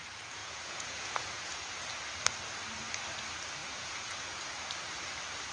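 Steady rain hiss with scattered single drops landing, the sharpest about two and a half seconds in.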